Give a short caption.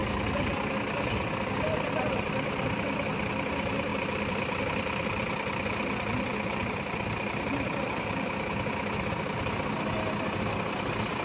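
Heavy truck's diesel engine idling steadily, an unchanging hum with a few faint steady tones above it.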